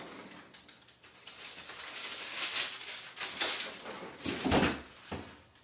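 Off-camera handling noise: rustling and clattering while zip-top bags of frozen cookie dough are fetched, with a heavy low thump about four and a half seconds in.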